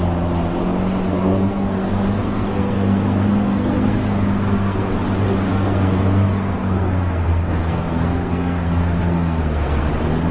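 Off-road vehicle engine running steadily at low revs, its pitch dipping and rising slightly a couple of times.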